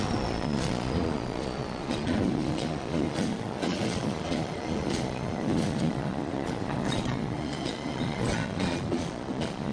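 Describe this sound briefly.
Class 59 diesel locomotive's two-stroke EMD V16 engine running under power with a high turbocharger whine as it passes.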